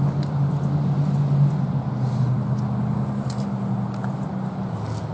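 A vehicle engine running, a steady low hum that slowly fades.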